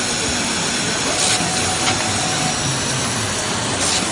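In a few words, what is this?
box making machine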